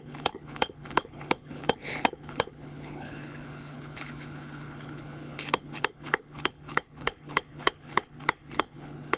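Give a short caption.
Hand hammer forging a hot railroad spike on the anvil of a steel bench vise.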